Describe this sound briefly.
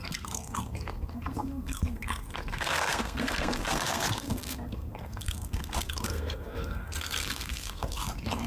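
Crunchy fried chicken being bitten and chewed close to the microphone: irregular loud crunches amid a steady crackle of chewing.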